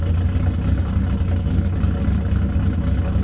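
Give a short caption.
Cammed Chevrolet Camaro's LS1 5.7-litre V8, fitted with an aftermarket camshaft, idling steadily through its exhaust, with no revving.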